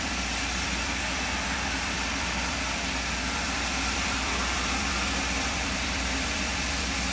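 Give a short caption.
Band sawmill running steadily as it saws planks off a log: a loud, even mechanical whir with no pauses.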